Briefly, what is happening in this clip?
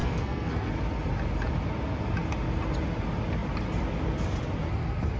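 A steady low mechanical rumble, with short hisses of nitrogen from a cylinder and hoses during a nitrogen sweep of the refrigerant system.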